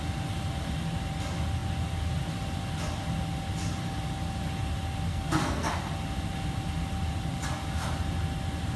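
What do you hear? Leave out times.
Steady low mechanical rumble of kitchen machinery with a constant thin whine over it, and a few scattered clinks and knocks.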